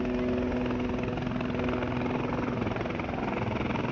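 A helicopter flying low over the water with a water bucket slung beneath, just after filling it: a steady, rapid rotor chop over the spray of the downwash. A steady engine whine under the chop fades out a little past halfway.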